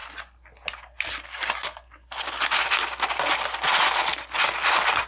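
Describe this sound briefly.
Close-miked chewing and crunching of McDonald's food, with scattered small mouth clicks.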